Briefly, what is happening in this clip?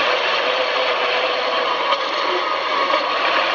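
Dune buggy's engine running steadily under way across sand, with mechanical clatter from the vehicle.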